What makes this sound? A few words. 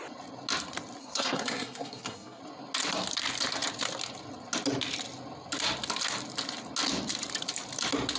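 exhaust fan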